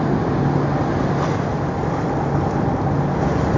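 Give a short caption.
Steady low drone of a ship's diesel engines with an even, regular throb, heard from shore as a car ferry passes.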